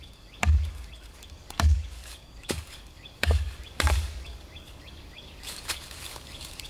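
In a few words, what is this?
knocks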